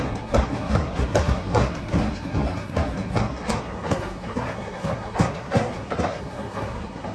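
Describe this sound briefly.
Metalworking shop din: a rapid, irregular clatter of metal knocks over a low, steady machine rumble.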